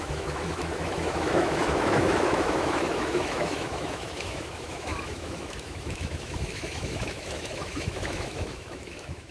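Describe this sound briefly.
A motor running steadily, with wind and water noise over it.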